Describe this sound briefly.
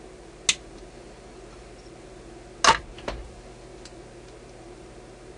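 Hand-tool handling at a workbench.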